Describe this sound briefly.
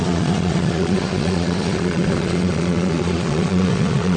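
Steady low machine hum.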